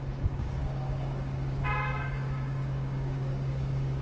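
Horn of a VT 798 Schienenbus railbus sounding one short toot about two seconds in, over the steady low hum of the idling diesel engine.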